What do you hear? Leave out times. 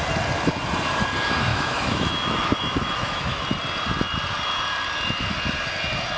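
Boeing 737-200's Pratt & Whitney JT8D turbofan engines running while the jet taxis and turns on the runway.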